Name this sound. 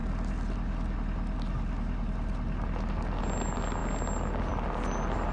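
truck engine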